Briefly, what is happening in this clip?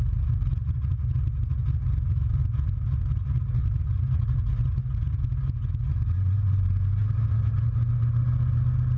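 Chevrolet S-10 pickup's 383 stroker V8 running steadily under way, heard from the truck bed.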